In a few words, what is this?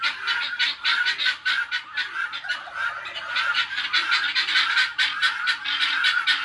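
guinea fowl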